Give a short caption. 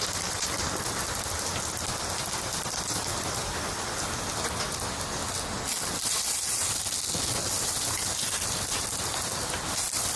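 Crackling-fire and rain ambience.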